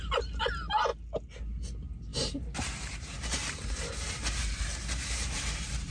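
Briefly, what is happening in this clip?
A woman's short hums and mouth sounds while eating.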